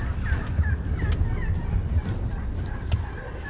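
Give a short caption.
Wild turkeys calling.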